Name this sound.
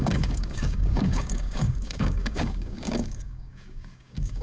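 kayak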